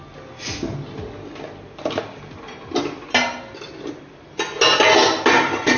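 Kitchen utensils clinking and clattering against dishes: a few separate clinks, then a dense run of loud clatter about four and a half seconds in, as a spoon works among the bowls to add the prepared spice mix.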